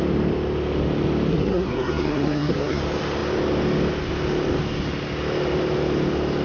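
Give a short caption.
Heavy equipment engines running steadily: a continuous low engine drone with no break.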